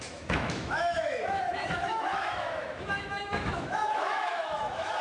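Blows landing in a kickboxing bout: several sharp thuds, the loudest about half a second in and another about three and a half seconds in, over shouts from the crowd and corners.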